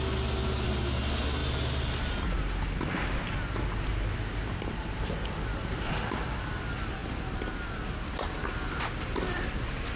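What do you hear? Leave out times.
Tennis ball struck by racket and bouncing on the court: scattered sharp pops.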